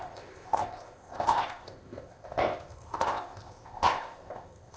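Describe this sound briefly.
Thick red slate pencil being bitten and chewed close to the mouth.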